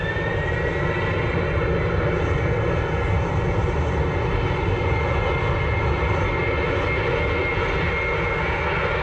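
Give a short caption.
Jet aircraft engine noise.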